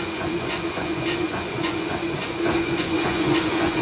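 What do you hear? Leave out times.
CNC milling machine spindle running while a small end mill cuts a slot in a thin metal strip: a steady machine hum and high whine over the cutting noise.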